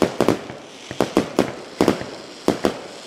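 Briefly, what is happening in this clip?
Fireworks going off: many sharp bangs and pops in quick, irregular succession.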